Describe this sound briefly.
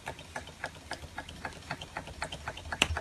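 Roland Reichelt 'Adler' Stirling (hot-air) model engine running after a hand spin of its flywheel, making a faint, even ticking that quickens as the engine picks up speed.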